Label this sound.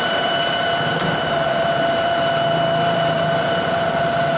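fire engine pump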